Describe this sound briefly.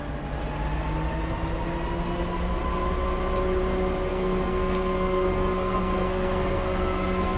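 Class 232 'Ludmilla' diesel locomotive's Kolomna 5D49 V16 engine pulling away under load with a loaded tank train.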